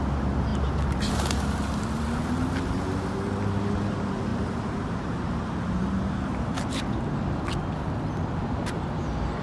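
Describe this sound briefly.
Steady city road traffic.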